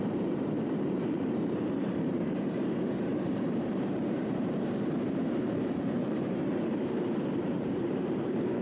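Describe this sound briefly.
Homemade propane burner being lit: a hiss with a few sharp clicks.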